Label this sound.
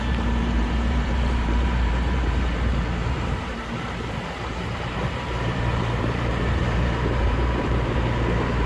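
motor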